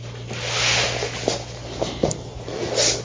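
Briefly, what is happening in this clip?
Stiff taffeta fabric rustling and swishing as a large cut piece is unfolded and spread out by hand.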